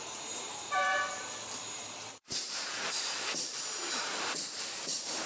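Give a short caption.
Clicks and knocks of plastic body panels being handled and pressed into place on a three-wheeler, over a steady workshop hiss.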